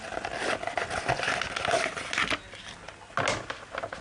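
Plastic and paper packaging crinkling and crackling as it is handled, with a run of sharper crackles around two seconds in and a louder one a little later.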